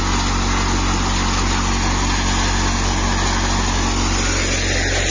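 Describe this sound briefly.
Tractor-powered four-fan maize thresher running.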